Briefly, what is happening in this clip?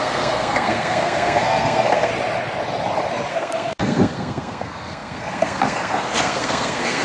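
Road traffic passing close by: cars and lorries going by one after another, each swelling and fading, with tyre hiss off a wet road surface in the first part. The sound breaks off abruptly a few times where one clip cuts to the next.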